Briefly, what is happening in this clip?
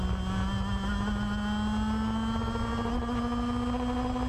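125cc two-stroke racing kart engine heard from the driver's seat at race pace, its pitch climbing on the straights and falling as the driver backs off for the corners, several times over.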